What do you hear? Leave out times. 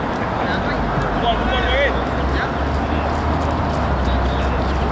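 Distant men's voices talking and calling on a field over a steady low rumble.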